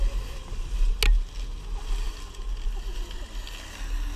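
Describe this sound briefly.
2020 Sur-Ron electric motorbike riding along: wind buffeting the GoPro microphone and tyre rumble, with a faint electric motor whine rising and falling.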